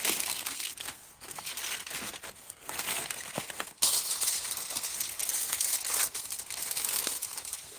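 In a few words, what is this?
aluminium foil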